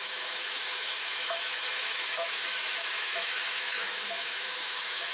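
Chopped onion and ginger-garlic paste sizzling steadily in hot vegetable oil in an enamelled pot, being stirred with a wooden spatula.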